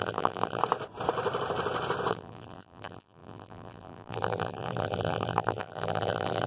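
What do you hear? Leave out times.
Scroll saw fitted with a number 7 blade, running and cutting through stacked wooden blanks along a traced outline. It runs steadily.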